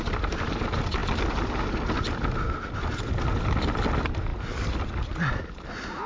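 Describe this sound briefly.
Wind buffeting the camera microphone of a moving mountain bike, with the tyres and frame rattling over a bumpy dirt trail.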